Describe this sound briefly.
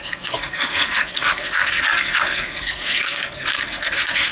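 Scissors snipping through plastic-backed peel-and-stick contact paper, a long run of short rasping cuts with the sheet rustling between them.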